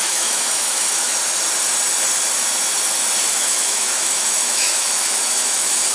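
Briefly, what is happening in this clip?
DMG Mori Seiki DMU 50 five-axis vertical machining center running: a steady mechanical whirr with several faint high tones, broken now and then by a short click.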